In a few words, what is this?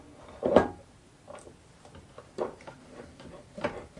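lathe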